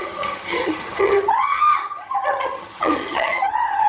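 Girls laughing, with two drawn-out high-pitched squeals, one about one and a half seconds in and one near the end.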